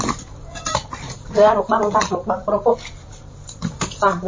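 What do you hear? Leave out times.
Hands handling large crisp kerupuk crackers and picking food off a ceramic plate.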